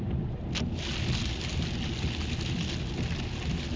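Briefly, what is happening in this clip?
Steady road and rain noise inside a car at motorway speed in heavy rain: a low rumble of tyres on a wet road under the hiss of rain and spray on the windscreen and body.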